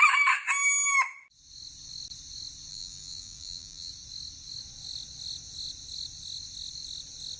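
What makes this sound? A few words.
rooster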